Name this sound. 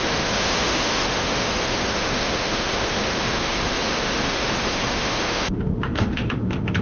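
computer keyboard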